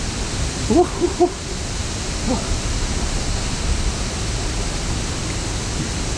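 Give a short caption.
Steady, loud rushing of a rocky mountain stream.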